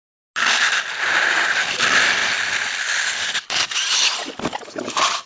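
Power drill cutting a hole through the side of a galvanized steel bucket. It starts suddenly about half a second in with a steady grinding noise for about three seconds, then turns choppy and stuttering as the bit catches in the cut.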